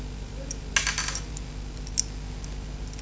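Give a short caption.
Small clear plastic crystal-puzzle pieces clicking and clinking as they are handled and pressed together.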